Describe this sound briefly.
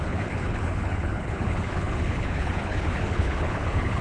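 Steady low rumble of ships under way, with an even wash of water and wind noise over it.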